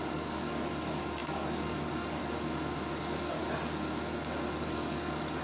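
TIG welding arc running steadily as a bead is laid to join a steel bracket to a throttle pedal: an even hiss over a low hum. Two brief ticks come through, one a little under one and a half seconds in and one near the end.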